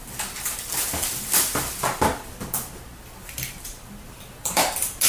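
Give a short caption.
Hockey card packs being handled and opened by hand: foil wrappers crinkle and rustle, and cardboard and cards give sharp clicks and taps.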